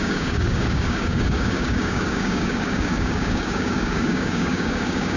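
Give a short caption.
Steady low background hum with a faint even hiss, without distinct events: room tone.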